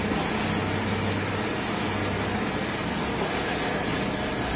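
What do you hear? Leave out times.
Steady din of an automatic bagging line and its roller conveyor running, with a constant high hiss and a low hum that swells in and out several times.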